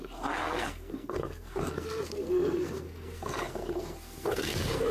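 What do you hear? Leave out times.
Desert lions snarling and growling in a scuffle over a kill, as a lioness drives off her sister's hungry cubs. The snarls come as a run of loud, repeated bursts with brief breaks.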